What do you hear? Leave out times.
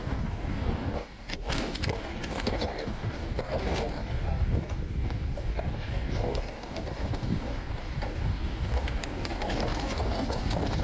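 Mountain bike descending a rough, rooty dirt trail: wind buffeting the microphone and tyres rumbling over the ground, with frequent rattles and knocks as the bike hits roots and rocks.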